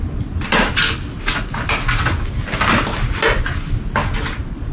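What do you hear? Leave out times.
Scissors snipping around the edges of a stiff clear plastic mat, with the sheet crinkling as it is handled: irregular short snips and rustles.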